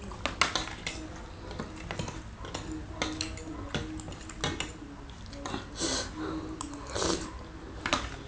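Close-miked eating: a spoon and fork clicking and scraping against a ceramic plate, with chewing of noodles and egg meatball in spicy soup and a few short hissy mouth sounds.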